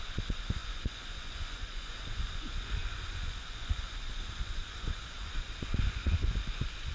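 Steady hiss of a waterfall pouring into a pool, with irregular low knocks of water lapping at the camera held at the surface, busiest near the start and again near the end.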